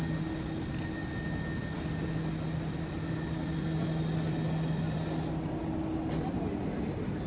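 Inside a moving passenger train coach: the running train makes a steady rumble with a constant low hum.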